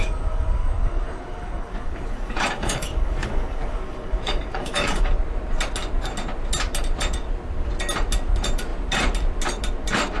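Strong wind buffeting the microphone with a steady low rumble, while a flatbed cargo strap is pulled out from under a tarp, giving irregular clusters of sharp clicks and rattles from the strap and tarp being worked.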